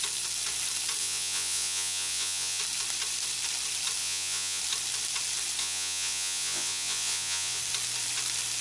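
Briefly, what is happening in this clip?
Buckboard bacon frying in a cast iron skillet.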